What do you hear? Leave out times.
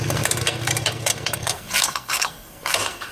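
Light metal clinks, taps and rattles as titanium exhaust pipes and fittings are handled and fitted on a motorcycle.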